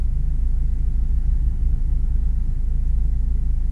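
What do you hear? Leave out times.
Clacks and knocks of a Ford S-MAX's folding rear seats being handled.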